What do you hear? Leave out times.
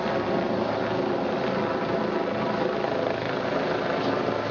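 Eurocopter EC145 twin-turbine helicopter taking off and climbing away.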